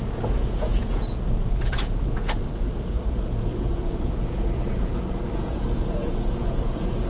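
Steady low rumble and hum inside a gondola cable car cabin riding along its cable, with two light clicks about one and a half seconds in.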